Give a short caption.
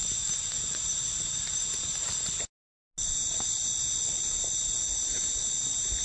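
Steady insect chorus in the forest: several high, even tones held together without a break in rhythm.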